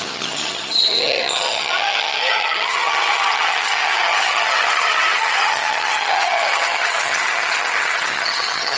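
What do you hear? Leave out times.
Basketball game on an indoor court: the ball bouncing on the floor, sneakers squeaking in short high chirps, and players calling out, echoing in the large hall.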